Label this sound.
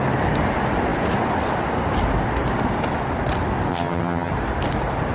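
road traffic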